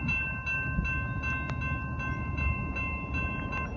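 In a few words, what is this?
crossing bell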